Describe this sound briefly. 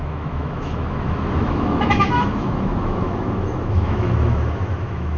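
Road traffic: a motor vehicle's low engine rumble swells and fades as it passes.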